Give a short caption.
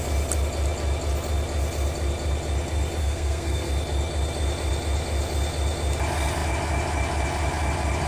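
EMD SD40-2 diesel-electric locomotive idling.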